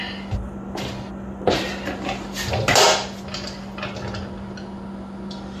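A few scattered knocks and clunks of metal equipment being handled at the motorcycle's rear, the loudest about three seconds in, over a steady low hum.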